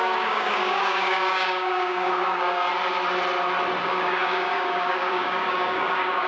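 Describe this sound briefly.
A pack of racing pickup trucks running at speed, with many engines sounding at once.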